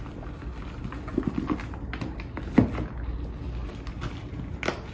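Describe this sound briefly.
A utensil mixing seasonings into dry plantain fufu flour in a pan: scattered light taps, clicks and scrapes, over a faint low hum.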